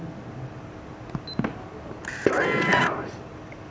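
A few sharp clicks, then a short burst of a person's voice, close and breathy, lasting about a second.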